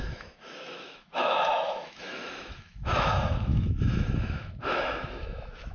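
A person breathing hard: a string of heavy breaths, each about half a second to a second long, with a low rumble on the microphone joining about halfway through.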